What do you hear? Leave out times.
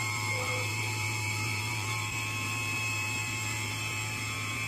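Walter Helitronic Power 5-axis CNC tool grinder running.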